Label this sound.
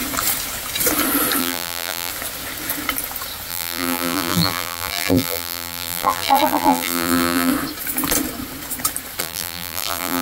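chicken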